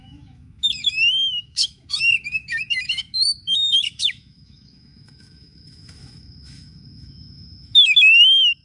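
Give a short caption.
Oriental magpie-robin singing.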